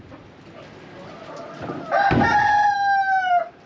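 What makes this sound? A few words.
rooster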